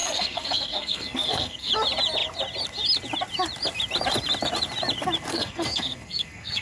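A brood of Cornish Cross meat chicks peeping: many short, high cheeps a second, overlapping in a continuous chorus.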